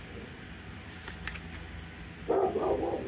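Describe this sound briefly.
A dog barking.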